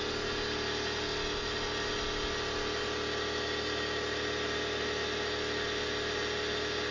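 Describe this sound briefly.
2TE10M diesel locomotive's 10D100 two-stroke opposed-piston diesel engine running steadily, with a steady hum that holds one pitch throughout.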